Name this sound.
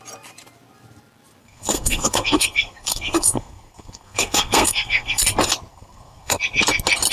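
metal pieces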